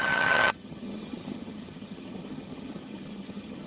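A brief radio hiss with a steady whistle-like tone cuts off about half a second in, followed by the steady cabin noise of a Cirrus SR22 taxiing in rain: engine and propeller running at low taxi power.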